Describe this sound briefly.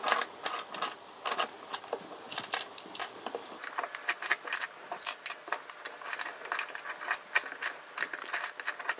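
Plastic toy candy dispenser's knob being turned over and over, with rapid irregular clicking and ratcheting, and coated chocolate candies clattering out of the chute onto a wooden table.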